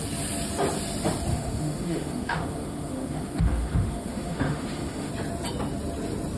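Steel teppanyaki spatulas scraping and tapping on the griddle, then knocking against a porcelain plate as the food is set down: a few sharp clicks and a dull thump about halfway through, over a steady hiss.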